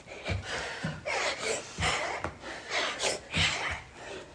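Hard breathing, with a gasp or sharp exhale about once a second, and soft thuds of feet landing on the floor during repeated star jumps.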